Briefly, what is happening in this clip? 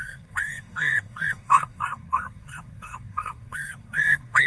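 A young puppy whimpering and crying: a rapid string of short, high-pitched cries, each rising and falling in pitch.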